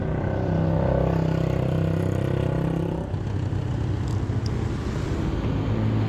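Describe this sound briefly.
Small motorcycle's engine running on the move, its note shifting up and down with the throttle, over road and wind noise.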